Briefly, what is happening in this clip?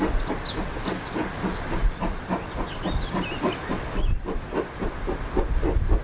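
A steam locomotive working hard.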